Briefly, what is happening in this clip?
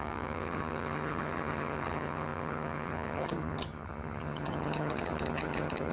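Fuel rushing through a gas pump nozzle into a car's filler neck.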